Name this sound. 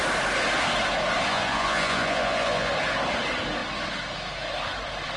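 rocket engine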